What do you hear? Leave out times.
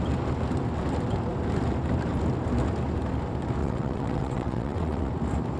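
Car driving, with steady engine and road noise.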